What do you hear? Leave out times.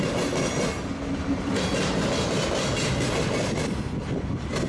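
Freight cars rolling over a railroad diamond crossing.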